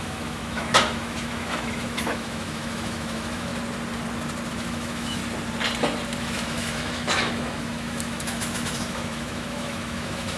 Avenue de Lyon, Toulouse, France - Teso Destroy
destruction of building, construction site, engine, destruction device, road traffic
captation : zoom h4n